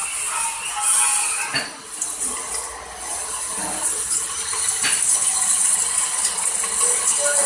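Iron disk mill grinder running with a steady mechanical rattle as grain is fed into its hopper, with a sharp knock about two seconds in and another about five seconds in.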